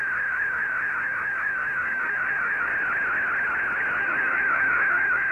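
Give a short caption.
Shortwave Radiogram picture transmission received in AM on an Icom IC-R8600: a continuous high warbling data tone whose pitch flutters rapidly as the image is sent line by line, over a faint low hum.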